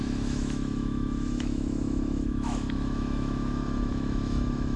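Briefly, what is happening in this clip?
Engine on a bowfishing boat running steadily, a low hum with a thin steady whine above it. A few light clicks and knocks come through it.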